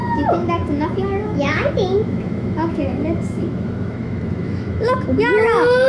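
Children's voices: brief exclamations and vocal noises without clear words, ending in a long drawn-out voiced call near the end.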